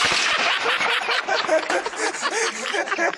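Several men laughing and chuckling over one another, with a short sharp knock about a third of half a second in.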